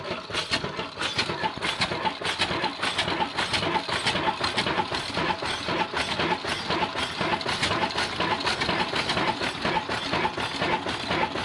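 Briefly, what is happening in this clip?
Old single-cylinder Ruston diesel engine starting after hand-cranking.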